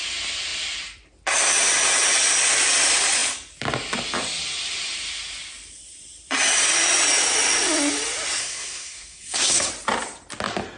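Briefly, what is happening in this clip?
Forceful breaths blown into a thick black rubber glove, inflating it like a balloon.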